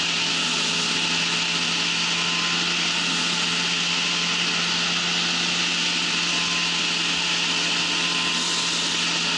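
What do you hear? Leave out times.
Ultralight trike's engine running steadily in flight, with a constant drone under a heavy rush of wind over the microphone.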